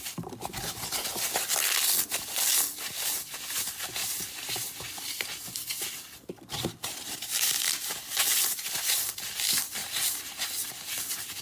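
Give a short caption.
Hands crushing and crumbling blocks of oven-baked floral foam: dry, crisp crunching and crackling.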